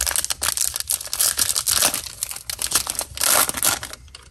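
A Bowman baseball card pack's wrapper being torn open by hand, crackling and crinkling for about four seconds, loudest near the end.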